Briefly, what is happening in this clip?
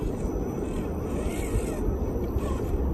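Steady wind rumble on the microphone over the scale RC crawler truck (RC4WD Trailfinder 2 LWB) creeping across loose riverbank rocks in low gear.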